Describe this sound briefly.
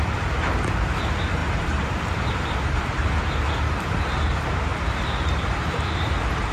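Steady afternoon rain falling on tropical forest, an even hiss with a few drips and a low rumble underneath.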